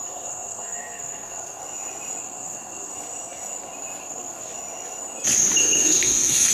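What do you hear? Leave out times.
Steady chorus of tropical forest insects.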